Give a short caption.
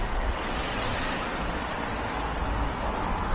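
Road traffic passing close by, with a steady low rumble.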